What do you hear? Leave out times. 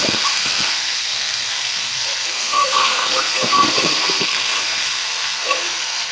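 Dremel rotary tool with a carbide bit running and grinding locating notches into the edge of an Ultracal gypsum-cement mold.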